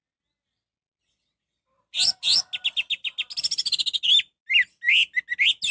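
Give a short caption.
Orange-headed thrush singing: rapid chattering trills mixed with slurred, downward whistled notes.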